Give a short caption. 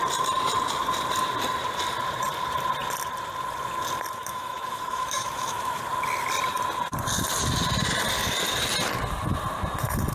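Live-steam Accucraft Ruby garden-scale locomotive running on its track, with a steady high tone and the wheels clicking and rattling over the rails.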